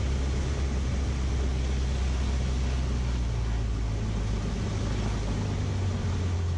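Cessna 152's four-cylinder Lycoming O-235 engine running at low taxi power, heard from inside the cockpit as a steady low hum.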